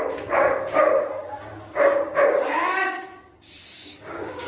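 A dog barks repeatedly, with a rising whine about two and a half seconds in. Near the end there is a crackling hiss from arc welding on steel cage bars.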